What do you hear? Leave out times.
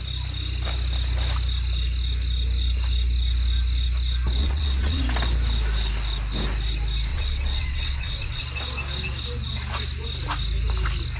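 Crickets and other insects chirping steadily in the night grass, over a low steady rumble.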